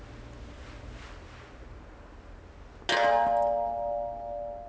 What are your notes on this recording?
equipment used: Microtrack II, XY pair of AT3035s